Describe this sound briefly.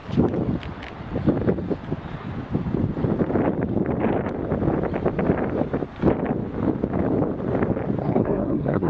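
Wind buffeting the camera microphone, rising and falling in gusts.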